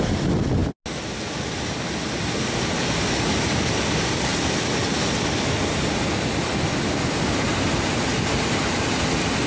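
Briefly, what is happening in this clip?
Muddy flash-flood water rushing past, a steady, dense noise of fast-moving water.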